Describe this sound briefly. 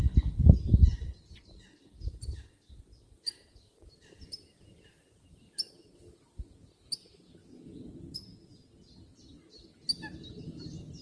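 Several wild birds calling and singing in a wetland: short high chirps and whistles throughout.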